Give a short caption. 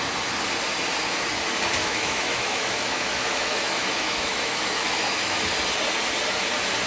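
Vacuum cleaner with a hose and wand running steadily, the wand being worked over a hardwood floor.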